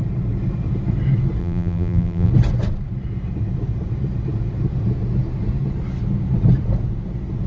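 Steady low rumble of a moving car's engine and tyres on the road, heard from inside the cabin, with a brief knock about two and a half seconds in.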